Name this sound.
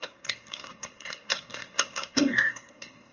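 tapping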